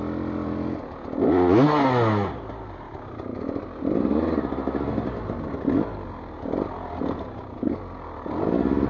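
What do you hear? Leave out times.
Enduro motorcycle engine revving again and again in short bursts.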